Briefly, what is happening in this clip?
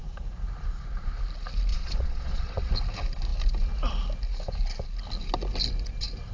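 Steady low rumble of wind and water.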